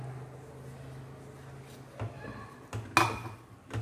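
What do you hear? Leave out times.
A utensil knocking and clinking against a cooking pot as rice flour is tipped into just-boiled water and stirred into dough. There are a handful of sharp clinks.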